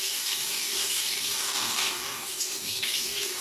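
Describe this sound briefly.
Cold shower spray running steadily, water splashing onto a person's body and the shower tray in a small tiled cabin.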